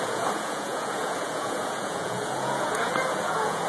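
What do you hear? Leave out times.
Steady rush of water running over rocks in a small water feature.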